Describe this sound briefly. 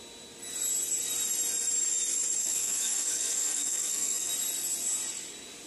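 A power tool running in two spells, a high hiss with a steady high whine.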